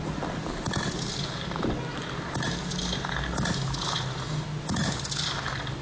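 Gunshots from rifles, about four sharp single cracks spaced a second or more apart with a few fainter ones between, over a steady hiss: what appears to be suppressive fire from comrades behind the advancing soldiers.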